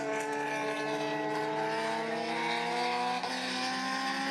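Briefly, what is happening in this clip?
Classic car engine accelerating hard.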